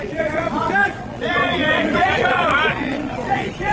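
People chatting, several voices overlapping with no clear words.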